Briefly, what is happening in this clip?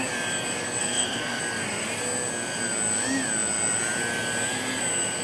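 Electric RC profile plane's Axi 2208/26 brushless motor and 9x5 propeller whining in a hover.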